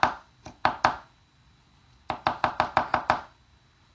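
Small bottle of RC silicone shock oil being shaken hard by hand, giving quick sharp knocks at about five half a second in short bursts, with a longer burst near the middle.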